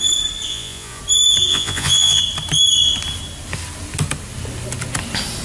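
Computer keyboard keys clicking in scattered taps as a command is typed. Four short, flat, high-pitched chirps sound in the first half.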